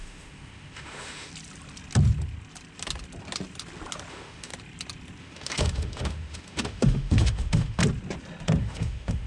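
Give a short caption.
Knocks and thumps on the deck of a small fiberglass fishing boat as a fish is brought aboard and handled.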